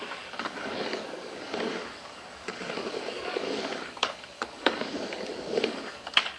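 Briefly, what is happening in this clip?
Skateboard wheels rolling back and forth across a wooden mini ramp, the rumble swelling with each pass, with several sharp clacks as the board and trucks strike the ramp's lip.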